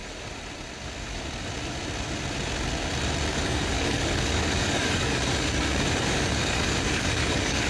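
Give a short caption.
Motorcycle engine running on the move, mixed with wind noise from riding.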